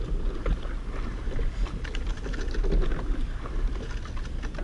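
Rowing boat under way: oar blades splashing through the water and oars clicking and clunking in their oarlocks at irregular moments, over wind rumble on the microphone.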